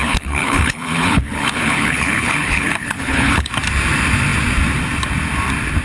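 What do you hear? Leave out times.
Motocross dirt bike's engine running under throttle, heard on board over rushing wind, with frequent knocks and thumps as the bike hits the bumps of the dirt track.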